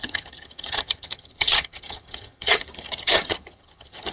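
Foil Pokémon card booster pack being torn open and crinkled, with several sharp rips.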